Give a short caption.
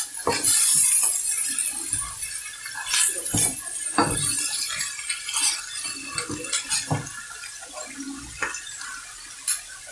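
Wooden spatula scraping and knocking against a wok while shredded vegetables are stir-fried, over a high sizzling hiss.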